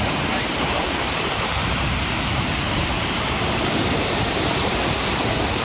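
A steady rush of water from the huge jet pouring out of the face of Buffalo Bill Dam and crashing into the river gorge below. The release is heavy because rain has filled the reservoir.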